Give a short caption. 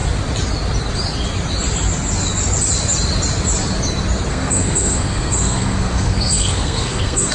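Outdoor woodland ambience: a steady low background rumble with scattered short, high bird chirps.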